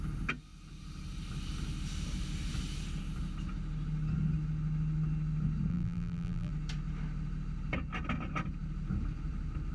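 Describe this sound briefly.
Yard tractor's diesel engine running steadily, heard inside the cab.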